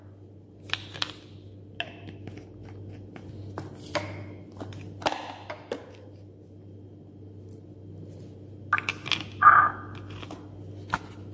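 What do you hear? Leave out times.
Scattered clicks and knocks of small containers being handled and set down on a stone countertop (a glass bottle and a plastic ointment tube).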